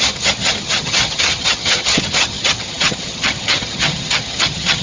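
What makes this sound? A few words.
strobe firework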